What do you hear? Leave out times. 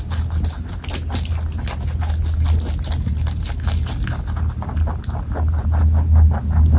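Two rabbits munching leafy greens (lettuce, collard greens, parsley): fast, crisp crunching and the tearing of leaves.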